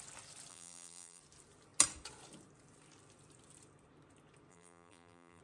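Hot vegetable mix of cabbage, carrots and peppers in oil-and-vinegar liquid in an aluminium pan, faintly bubbling and fading as it settles with the heat switched off. One sharp knock about two seconds in, then a few faint ticks.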